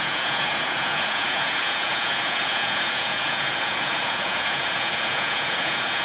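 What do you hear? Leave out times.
Gas torch flame burning with a steady, unbroken hiss while it heats an enamel-coated copper piece from below, firing the enamel.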